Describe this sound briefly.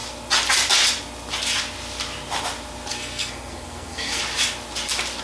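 Someone rummaging for a small object.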